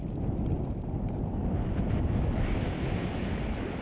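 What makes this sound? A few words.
wind noise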